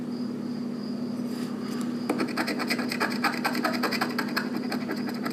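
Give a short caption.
An instant lottery scratch-off ticket being scratched, its coating scraped off in several spells of quick rapid strokes separated by short pauses.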